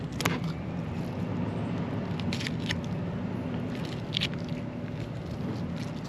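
Knife cutting along a large fish's backbone and rib bones: scattered wet crunches, crackles and a few sharper snaps. Under them runs a steady low hum of marina background noise.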